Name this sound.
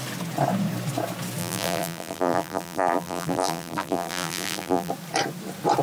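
puppy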